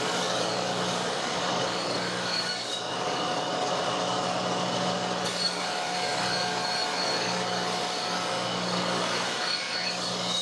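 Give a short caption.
Table saw running and cutting a thin wooden strip lengthwise, a steady sawing noise with a constant whine and hum.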